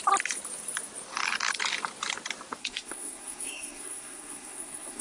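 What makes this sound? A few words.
rustling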